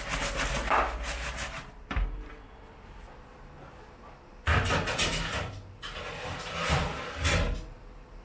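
Metal baking tray sliding and scraping across the countertop with its baking paper rustling, with a sharp knock about a second in. Just before the five-second mark comes a sudden metallic clatter as the tray is slid onto the oven rack, followed by further knocks.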